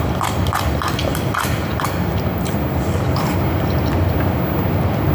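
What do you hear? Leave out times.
Eating sounds: chewing and a plastic fork working food in a plastic bowl.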